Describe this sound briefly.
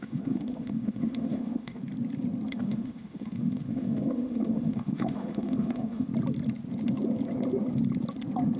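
Muffled underwater water noise as heard by a submerged camera: a steady low rumble of moving water, rising and falling, with scattered sharp clicks.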